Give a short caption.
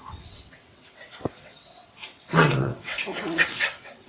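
Pomeranian and Japanese Spitz play-fighting.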